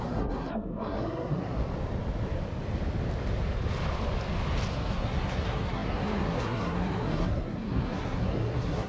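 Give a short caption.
Rough sea surf breaking and washing up a pebble beach in a continuous, loud rush, with wind buffeting the microphone and adding a low rumble.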